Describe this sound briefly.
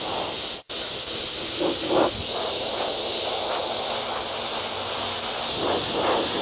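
Gravity-feed airbrush spraying.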